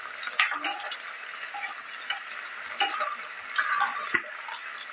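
A spatula gently stirring fried tilapia and vegetables through a simmering sauce in a nonstick pan: a steady wet bubbling hiss with a few soft knocks of the spatula against the pan.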